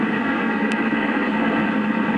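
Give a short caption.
Scratch-built 1/6-scale Bren Gun Carrier model running: a steady mechanical drone with constant whining tones that does not change in pitch or level, with a few faint ticks.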